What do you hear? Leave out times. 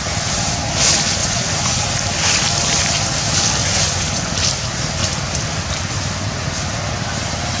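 Wind buffeting the microphone, a steady low rumble, with a few brief rustles over it.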